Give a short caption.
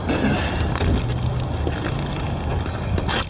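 Footsteps on snow-covered outdoor stairs: a few separate footfalls over a steady low rumble.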